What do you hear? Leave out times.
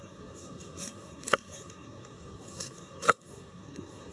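Cleaver slicing a lemon on a wooden cutting board.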